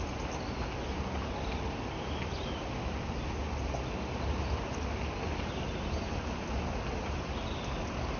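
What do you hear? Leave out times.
Steady, faint hiss of light rain with a low rumble underneath, and a few short, high bird chirps scattered through.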